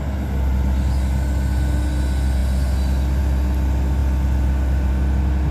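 2008 John Deere 135C excavator's diesel engine running steadily, a little louder from about half a second in, while the hydraulics move the boom and arm out and down.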